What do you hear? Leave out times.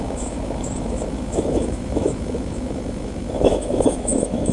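Blue tit chicks in a nest box giving many short, thin, high-pitched begging squeaks, with a few knocks and scrapes of the adult moving in the nest, over a steady hiss.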